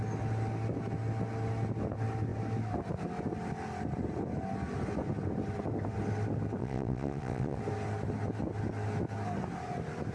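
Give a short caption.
Boat engine running under way, a steady low hum with a rushing noise of water and wind over it. The engine's tone shifts a few times.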